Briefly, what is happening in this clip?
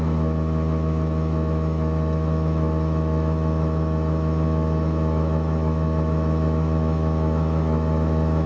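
Wall-hung toilet's plumbing after a flush, giving a loud, steady, low humming drone with a buzz of overtones that holds unchanged throughout.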